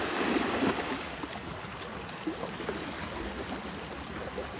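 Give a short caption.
Small waves lapping against a rocky shoreline.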